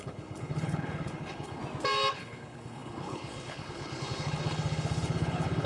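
A small motorcycle engine runs with a steady low pulse while riding. A vehicle horn beeps briefly twice, about two seconds in and again near the end.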